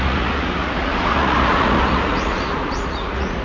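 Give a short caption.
Road traffic passing a moving bicycle, heard as a rushing noise that swells and fades several times as cars go by, with wind on the action camera's microphone.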